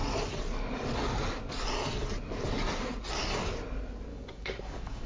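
Paintbrush bristles scraping thinned black acrylic paint over rough, textured filler on a canvas: a series of rasping swishes, roughly one a second. A single sharp tap about four seconds in, and the sound cuts off abruptly near the end.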